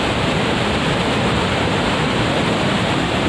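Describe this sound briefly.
Waterfall and the stream below it rushing: a loud, steady hiss of falling and flowing water.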